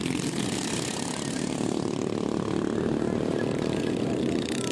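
Small petrol engines of several racing ride-on lawn mowers running together around a track, a steady, continuous engine drone.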